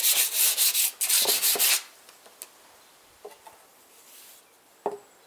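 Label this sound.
blade scrubbing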